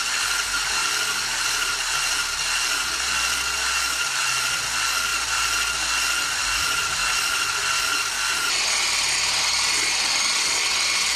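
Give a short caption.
Electric whisk running steadily as it beats eggs and sugar into a thick, pale foam for sponge cake batter.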